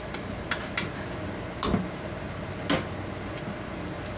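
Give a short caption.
Tongs and chopsticks clacking against an enamel plate and a frying pan as pieces of chicken are lifted out and set down: a handful of sharp clacks.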